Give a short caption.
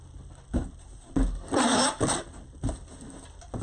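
Packing tape ripping off a handheld tape-gun dispenser in several quick pulls as strips are run onto a cardboard box.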